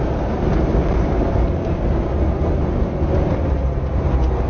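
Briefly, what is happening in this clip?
Duramax V8 turbo-diesel in a converted Humvee at full-throttle launch, heard from inside the cab.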